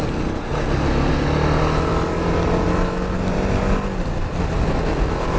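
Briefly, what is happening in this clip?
TVS Apache RR310's single-cylinder engine running at cruising speed, heard from the rider's seat under steady wind rumble on the camera microphone.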